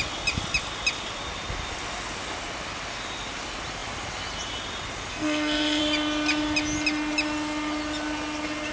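A locomotive horn sounds one long steady note starting about five seconds in, over a low rumble from the train, with birds chirping.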